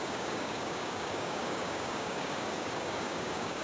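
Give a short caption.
Steady rush of water over shallow river rapids, a loud even noise that does not change.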